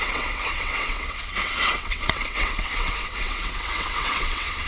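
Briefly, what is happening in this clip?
Snowboard sliding and scraping over snow during a run: a steady rushing hiss with a few sharp knocks.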